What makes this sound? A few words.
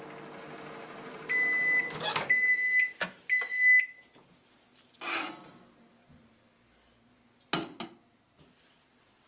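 microwave oven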